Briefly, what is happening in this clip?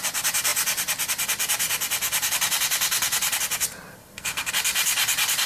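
Fine-grit sandpaper rubbed by hand in quick, short back-and-forth strokes over a chalk-painted wooden paddle, wearing away the paint for a distressed look.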